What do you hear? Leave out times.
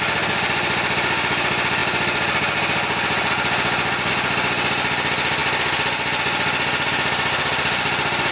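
The gas engine of a Woodland Mills HM130 Max portable bandsaw mill running steadily while the band blade saws through an oak log.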